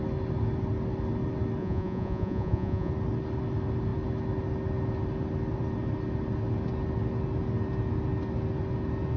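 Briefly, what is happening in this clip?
Boeing 737-800 in its climb-out, heard from the passenger cabin: the CFM56-7B turbofans and rushing air make a steady, loud drone with a low rumble and a constant hum on top.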